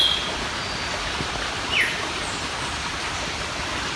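A bird calling: a short note sliding down in pitch just after the start and a sharper downward-sliding call about two seconds later, over a steady background hiss.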